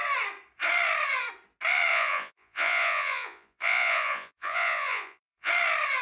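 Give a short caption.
A man screeching in imitation of an angry cockatoo.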